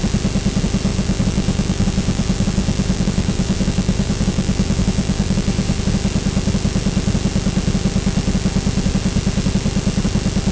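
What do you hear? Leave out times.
Steady low buzz with a hiss over it, unchanging throughout: the noise of blank, unrecorded videotape playing back.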